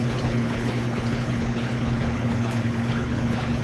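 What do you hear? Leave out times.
Steady mechanical hum with an even rush of air from kitchen machinery, such as ventilation or refrigeration.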